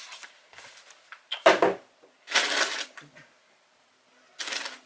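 Cardboard sneaker box and lid being handled: short rustling and scraping bursts, with a sharp knock a little under two seconds in.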